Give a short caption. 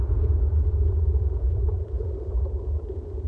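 Ocean surf heard from underwater through a submerged phone's microphone.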